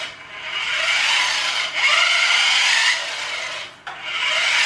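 Toy radio-controlled car's small electric motor and plastic gears whirring as it drives across a wooden floor, in stop-start bursts of about a second each, the whine rising a little in pitch within some bursts.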